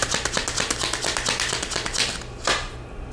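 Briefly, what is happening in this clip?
A deck of tarot cards shuffled by hand.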